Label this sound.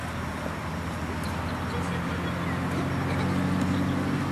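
vehicle engine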